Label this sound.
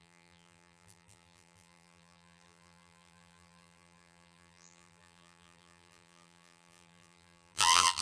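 junglefowl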